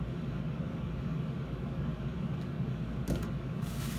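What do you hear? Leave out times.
Steady low background hum.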